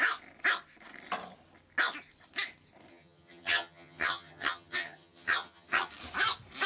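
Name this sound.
dog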